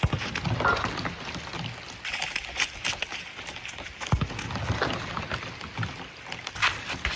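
A football kicked hard twice, about four seconds apart, each strike a sharp thud, with the player's footsteps on wet turf between the shots.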